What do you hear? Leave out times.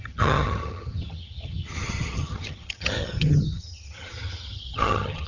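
A rock climber breathing hard in irregular loud exhalations while pulling through hard moves, with scuffs and knocks of hands and shoes on the rock.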